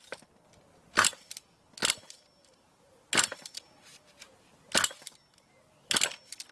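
Ansmann BigBlock .28 nitro engine popping in short, sharp, unevenly spaced bursts, about one a second, as it fires on a start attempt but fails to keep running. The engine is not liking the mixture, just richened by a quarter turn.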